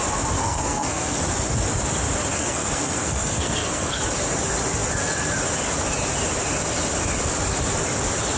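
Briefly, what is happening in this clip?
A steady, high-pitched insect chorus drones on throughout, with faint scattered bird chirps.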